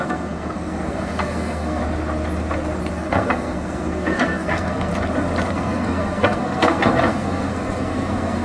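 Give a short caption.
Tata Hitachi 220 crawler excavator's diesel engine running steadily as it digs.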